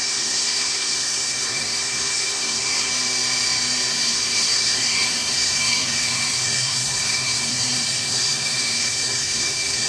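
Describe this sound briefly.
Micro electric RC helicopter flying indoors.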